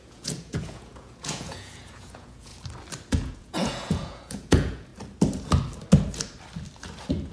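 Irregular light thunks and taps with brief rustling or scraping in between, handling noises as a paper hanger works a photomural panel on the wall.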